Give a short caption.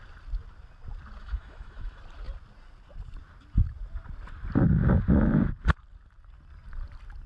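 Water sloshing and splashing around a swimming dog, picked up by a camera strapped to its back, over a low rumbling noise on the microphone.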